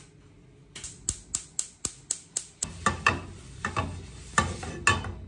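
A run of sharp, evenly spaced clicks, about four a second, then a paper towel rubbing and scraping around a Tefal non-stick frying pan as oil is wiped out of it.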